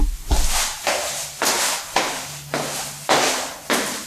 steps staircase
Walking up and down the stairs of an apartment building, recorded with a pair of AKG C391B's.
apartment, building, feet, footsteps, reverberant, staircase, stairs, stairway, steps, tiles, walk